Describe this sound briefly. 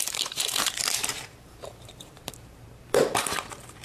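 A plastic surprise ball being opened by hand: its sticker seal torn off with ripping and crunching sounds.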